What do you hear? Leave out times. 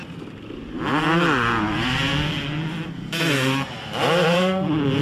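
Dirt bike engine revving up and down again and again.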